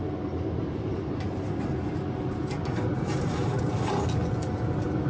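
Metal tongs scraping and clinking on a pellet grill's wire grate as a rack of smoked ribs is gripped and lifted, most clearly about three and a half seconds in and again at the end, over a steady low rumble.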